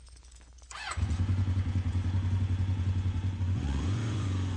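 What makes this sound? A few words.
motorcycle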